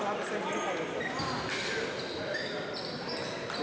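Basketball gym ambience: many voices talking at once in a large, echoing hall, with short high sneaker squeaks on the hardwood floor and a basketball bouncing.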